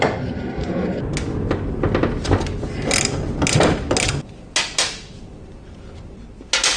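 Ratcheting combination wrench clicking as it undoes a brake caliper bolt, mixed with sharp metal clinks of the bolt and caliper parts on a steel bench. The clicks are irregular and stop about four and a half seconds in, followed by a short quiet gap and one last clink near the end.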